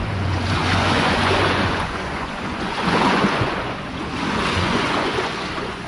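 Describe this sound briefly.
Small sea waves breaking on a beach.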